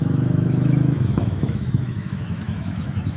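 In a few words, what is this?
engine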